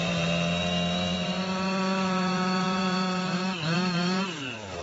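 Two-stroke chainsaw at full throttle cutting into a rotten wooden sill beam, its engine pitch high and steady. About four seconds in the pitch wavers and dips as the saw loads, then winds down near the end as the throttle is released.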